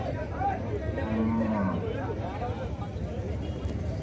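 A zebu bull lowing once, a single call of under a second about a second in, held level and then dropping in pitch at the end, over the murmur of voices.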